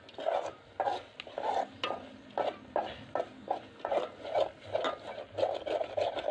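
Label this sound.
stirring pot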